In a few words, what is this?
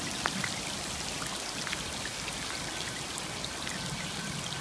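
river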